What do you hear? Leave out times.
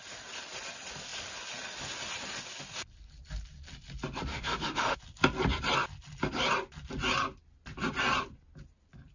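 Plastic-gloved hands pressing and spreading seasoned rice over a sheet of gim make a steady rustle.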